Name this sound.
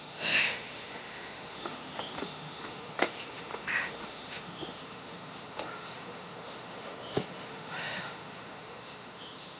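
cricket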